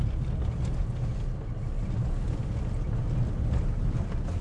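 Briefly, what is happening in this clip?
Inside the cab of a Nissan Navara pickup driving on a laterite dirt road: a steady low rumble of engine and tyres on the loose surface, with scattered small knocks and rattles.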